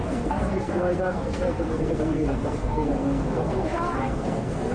Maribor, Vodnikov Trg, market - market walk before noon
slow walk over crowded market, flood of plastic bags